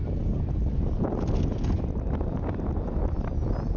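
Wind buffeting the microphone in a loud, steady low rumble, with a cluster of sharp clicks and rattles about one and a half seconds in.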